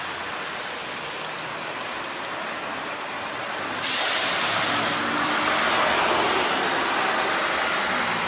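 Road traffic running steadily. About three and a half seconds in comes a sudden loud hiss, fading over about a second, followed by a passing vehicle's rumble that slowly dies away.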